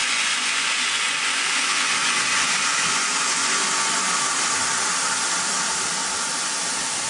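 Steam hissing steadily from a standing steam tank locomotive, escaping low down near the front of the engine.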